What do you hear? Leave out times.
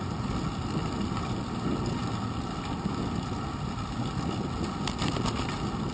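Bicycle ride noise from a handlebar-mounted GoPro Hero 2.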